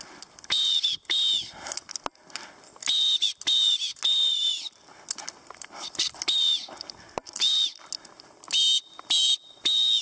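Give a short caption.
A handheld safety whistle blown over and over in short, loud, warbling blasts, often two or three in quick succession, to make noise and warn off a bear.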